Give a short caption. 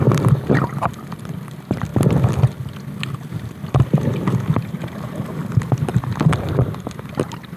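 Muffled water sounds from a camera held just under the sea surface: sloshing and gurgling, broken by many irregular sharp clicks and knocks.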